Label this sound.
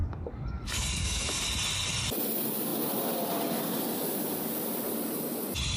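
spray can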